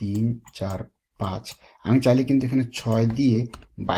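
A man talking, with a few computer keyboard key presses as code is edited.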